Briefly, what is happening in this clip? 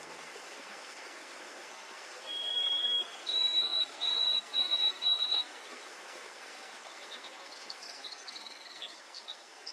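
Steady rushing noise like flowing water.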